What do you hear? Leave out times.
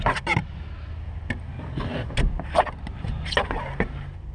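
Irregular knocks, taps and scrapes of a hand-held plastic squeegee tool working wet window-tint film along the bottom edge of a car's rear window and against the rear deck.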